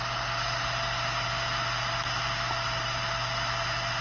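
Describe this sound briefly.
Deess IPL hair removal handset: a few sharp clicks.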